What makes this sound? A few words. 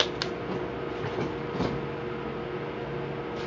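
knocks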